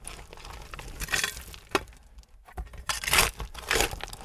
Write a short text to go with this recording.
In an underground mine, we are digging in aim to open a collapsed tunnel.